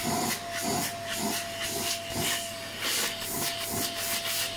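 Neakasa P0 Lite grooming vacuum running, with a steady motor whine under a rushing suction hiss. The hiss swells and fades about twice a second as the long crevice nozzle is worked into the crevices of a chair.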